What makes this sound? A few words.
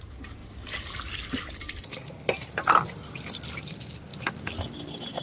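water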